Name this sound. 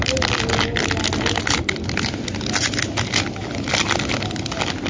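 candy wrapper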